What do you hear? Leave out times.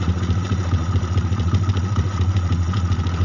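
Motorcycle single-cylinder engine idling steadily with a fast, even beat, while its carburettor screw is being turned to set the idle at its highest point.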